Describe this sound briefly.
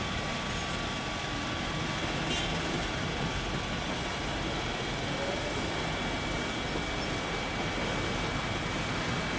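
Boeing 737 cargo jet's turbofan engines during landing.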